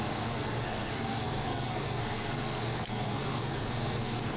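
Steady background noise with a low hum under it, and one short sharp tick about three seconds in.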